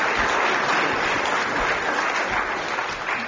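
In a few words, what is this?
applause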